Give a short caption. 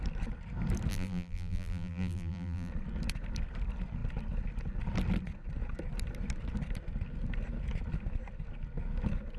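Mountain bike rolling fast down a snowy, rutted trail: a continuous low rumble of the knobby tyre and wind on the microphone, with frequent sharp clicks and rattles as the bike goes over bumps.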